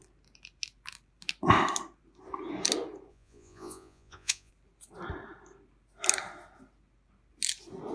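Handling noise from a crimped wire terminal being pushed into a plastic weatherproof connector with pliers: scattered small clicks and a few crunchy scrapes and rustles.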